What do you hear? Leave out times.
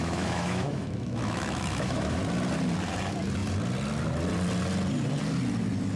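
Several demolition derby compact cars' engines running and revving at once, their pitches rising and falling as the cars push and ram in the dirt.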